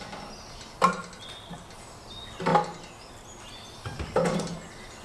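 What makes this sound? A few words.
knocking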